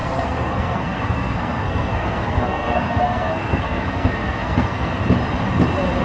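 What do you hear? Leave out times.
Bi-level commuter coaches of an NJ Transit train rolling past: a steady rumble of wheels on rail.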